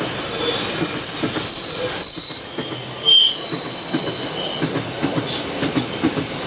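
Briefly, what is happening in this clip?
Rhaetian Railway electric train passing close on a curve. The wheels click over the track and the flanges squeal high against the curving rail.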